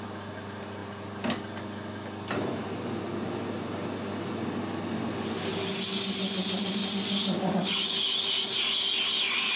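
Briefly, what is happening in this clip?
Metal lathe working a brass pin.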